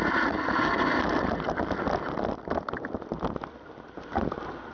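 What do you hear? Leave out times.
Bicycle rolling along a cracked asphalt path: steady tyre and wind noise with sharp rattling clicks as the bike runs over cracks and bumps.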